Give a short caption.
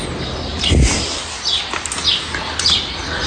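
Birds chirping.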